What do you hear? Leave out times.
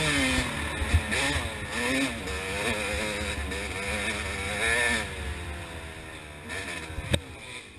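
Yamaha YZ250 single-cylinder two-stroke dirt bike engine, revving hard and easing off again and again, its pitch rising and falling as the rider works the throttle through the trail. There are occasional sharp knocks from the bike over rough ground.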